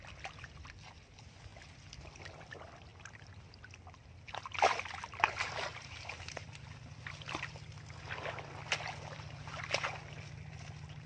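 Hands groping in shallow muddy water, with irregular splashes and sloshing that are loudest and most frequent from about four and a half to nine and a half seconds in. A steady low hum runs underneath.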